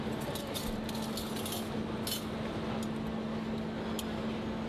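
Metal fork and spoon clinking lightly against crockery several times, over the loud, steady rush and hum of a hawker centre's ventilation fans.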